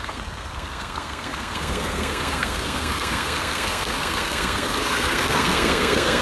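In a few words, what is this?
sea water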